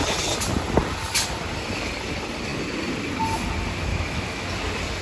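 Street traffic ambience: a steady low rumble of passing vehicles, with a sharp knock about a second in and a short high beep a little past halfway.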